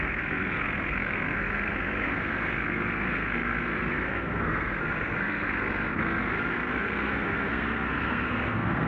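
Diesel engine of an International Harvester TD24 crawler bulldozer running steadily, heard through the steady hiss of an old film soundtrack.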